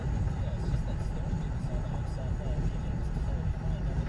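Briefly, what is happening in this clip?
Steady road and drivetrain noise heard inside a car's cabin at highway speed, a constant low rumble with tyre hiss. Indistinct voices sit low underneath it, too muffled to make out.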